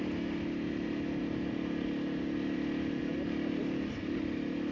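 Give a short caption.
Motorcycle engine running at a steady note while riding.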